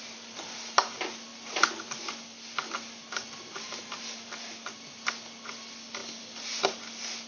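Crunchy, fluffy slime pressed and squeezed by fingers, giving faint, irregular sharp pops as the air bubbles in it burst.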